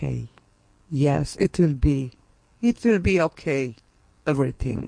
Sound effects > Human sounds and actions
Everything will be okay
for free use.
vocal, english, speak, okay, voice, text, talk, woman, everything, female, girl